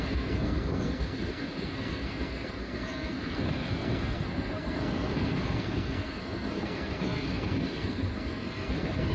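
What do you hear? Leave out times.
Freight train tank cars rolling past close by: a steady rumble of steel wheels on rail, with the clickety-clack of the wheels.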